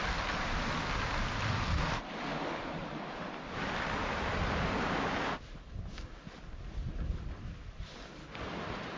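Sea surf washing against the rocks below the cliffs, mixed with wind rushing over the microphone; the noise drops and changes character abruptly a few times, quieter and more uneven in the second half.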